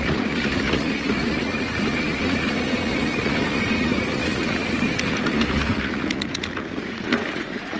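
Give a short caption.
Electric mountain bike riding a dry dirt singletrack: tyre and drivetrain noise mixed with wind on the helmet camera's microphone.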